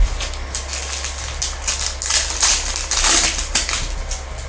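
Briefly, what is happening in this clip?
A foil pack of Panini Prizm football cards being opened and its stiff chromium cards handled.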